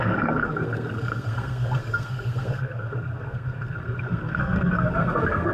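Underwater bubbling and gurgling: streams of air bubbles rising through water.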